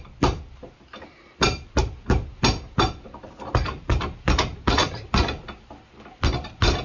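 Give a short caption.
A mallet striking a rubber sole lift glued onto a shoe, tapping it down to set the glue bond.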